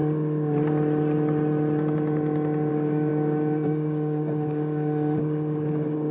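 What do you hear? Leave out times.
Kubota excavator's diesel engine running at a steady speed, holding one even pitch.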